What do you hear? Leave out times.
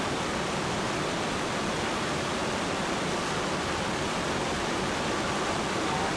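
Rolls-Royce turbofan jetliner engine running steadily at full power, a constant, even rushing noise with no change in level.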